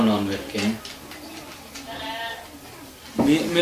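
Spoken dialogue that breaks off after about a second. In the quieter pause a faint, wavering, high-pitched call sounds briefly, and speech resumes near the end.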